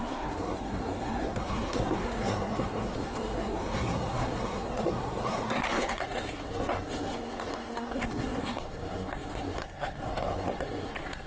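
Meccano Stirling engine's gears and linkages running with an irregular light clicking and clattering, with a louder clatter about five and a half seconds in.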